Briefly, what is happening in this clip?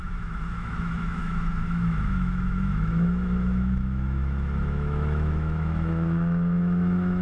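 Exhaust of a 2014 VW GTI Mk6's turbocharged 2.0-litre four-cylinder through a Borla aftermarket exhaust, heard right at the tailpipe while driving.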